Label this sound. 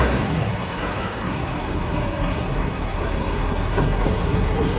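garbage truck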